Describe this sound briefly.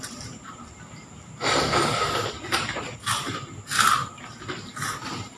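Small clicks and crackles of boiled balut eggshells being cracked and peeled by hand, mixed with chewing.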